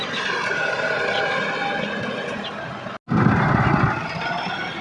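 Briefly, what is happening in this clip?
Massey Ferguson tractor's diesel engine running under load as it pulls a five-tine cultivator through the soil.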